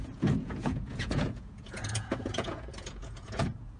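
Carpeted rear interior trim panel of a Nissan 240SX being pulled and worked loose from the bare body: a series of knocks, scrapes and rustles, the loudest a sharp knock about half a second in.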